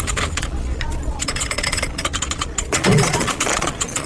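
Metal jangling and clinking, a quick irregular stream of light clinks, from Roman iron plate armour (lorica segmentata) moving.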